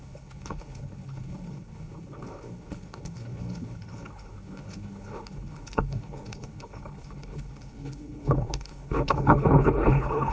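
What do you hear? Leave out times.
Underwater ambience heard through an underwater camera: a steady crackle of many faint clicks over a low water rumble.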